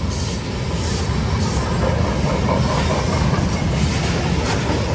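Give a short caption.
Freight train rolling past close by: a steady rumble of the cars, with the wheels clicking over the rail joints.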